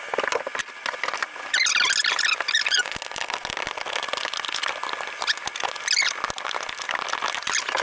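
Cardboard crafting sounds played at about forty times speed: a dense run of rapid clicks and high squeaky chirps.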